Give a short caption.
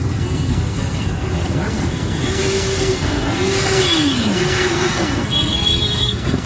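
A procession of many motorcycles riding slowly past one after another, their engines running steadily with repeated rises and falls in revs as riders blip the throttle. Short horn toots sound several times.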